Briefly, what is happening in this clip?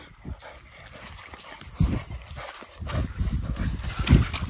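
A dog splashing through river water and swimming while fetching a stick.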